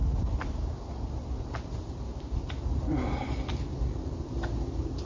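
A small neck knife whittling a wooden tent peg: a string of short, sharp cuts at uneven intervals, about one to two a second, over a low rumble.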